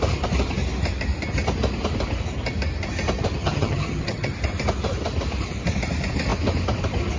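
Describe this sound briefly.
Loaded ethanol tank cars of a freight train rolling past on steel rails: a steady low rumble with frequent clicks and knocks from the wheels.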